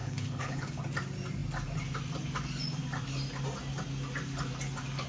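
A husky lapping water from a metal bowl: quick, irregular wet clicks, over a steady low hum.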